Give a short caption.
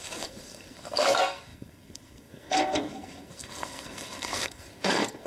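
A frying pan knocks and clatters as it is handled and set down on the grate of a portable gas grill, amid crinkling of plastic bacon packaging and scattered small clicks and taps.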